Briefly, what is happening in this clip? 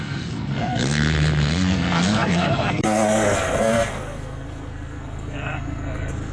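Dirt bike engines revving and running across a string of short clips, the pitch rising and falling with the throttle, with abrupt changes where the clips cut. People's voices are heard under the engines.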